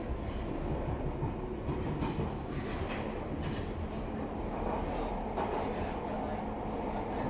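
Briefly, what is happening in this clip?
London Underground Piccadilly line train (1973 Stock) heard from inside the carriage, running through a tunnel.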